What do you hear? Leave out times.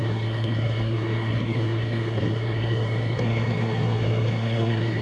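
Marine Corps amphibious assault vehicle (AAV) swimming on a river: the steady low drone of its diesel engine with water rushing along the hull.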